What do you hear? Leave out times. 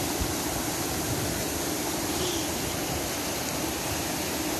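Artificial waterfall: water pouring down tall stone walls into a shallow pool, a steady rushing splash.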